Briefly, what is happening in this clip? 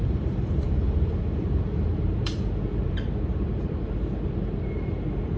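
Steady low background rumble in a small room, with a few faint clicks of a fork against a bowl while eating.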